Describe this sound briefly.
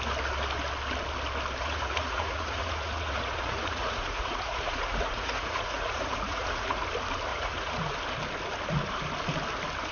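Shallow brook flowing over rocks, water spilling over a stone in a steady splashing rush.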